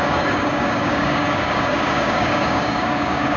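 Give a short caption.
Boeing 747-400's four turbofan jet engines running at taxi power close by.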